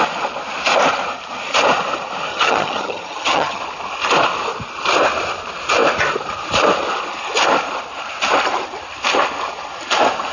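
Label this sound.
water splash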